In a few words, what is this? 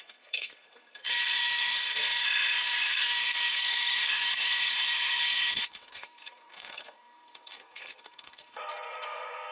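drill press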